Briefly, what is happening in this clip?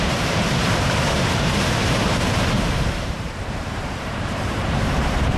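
Ocean surf breaking and washing in, a steady rushing noise with wind rumbling on the microphone.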